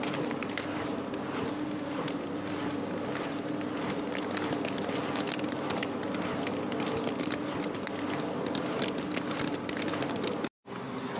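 A 100 kW wind turbine running close overhead: a steady mechanical hum with a held tone, over wind noise and scattered light ticks.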